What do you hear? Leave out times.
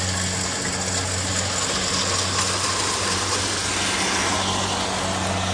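A Kubota DC-70 combine harvester's diesel engine running steadily with a low hum while the machine cuts and threshes rice.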